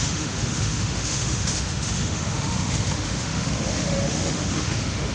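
Steady outdoor background noise, mostly a low wind rumble on the microphone, with faint scattered crackles.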